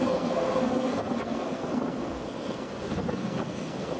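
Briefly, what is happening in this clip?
Metre-gauge Matterhorn Gotthard Bahn train running along the track, heard from a carriage window: a steady rumble and clatter of wheels on rails.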